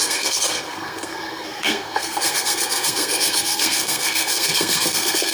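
Blue colour being shaded quickly back and forth across a sheet of drawing paper, a steady rubbing, with one sharp tap about one and a half seconds in.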